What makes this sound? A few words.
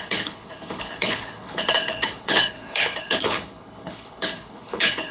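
spoon and bowl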